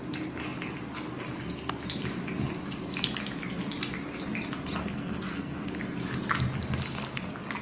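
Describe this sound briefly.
Two cats licking a Churu paste treat from raised bowls: faint, irregular wet licking and smacking clicks.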